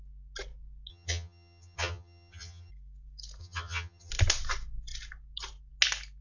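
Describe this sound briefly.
Thick slime being squeezed and kneaded by hand, giving irregular sticky crackles and squelches.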